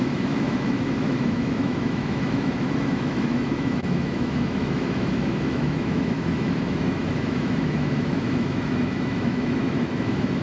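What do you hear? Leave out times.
Steady low drone of fire apparatus diesel engines running at the scene, unbroken throughout, with a faint steady high whine above it.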